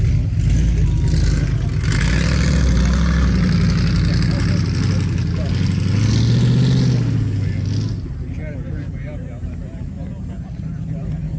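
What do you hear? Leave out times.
Hot-rod car engine running through an open, upright exhaust pipe.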